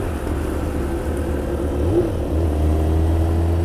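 Motorcycle engine running steadily at cruising speed, recorded from the rider's own bike, with a brief wobble in the engine note about two seconds in.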